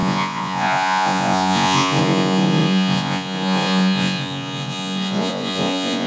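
Rally car taking a tarmac hairpin. Its engine revs fall and climb again several times through the gear changes as it brakes into the bend and accelerates out, with tyres squealing as it slides through the turn.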